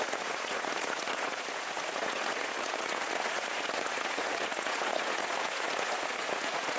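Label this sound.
rain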